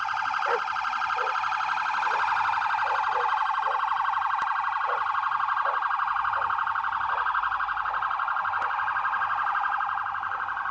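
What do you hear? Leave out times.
Several police car sirens sounding at once as a procession of squad cars drives past, their rising and falling wails and stepped two-tone patterns overlapping.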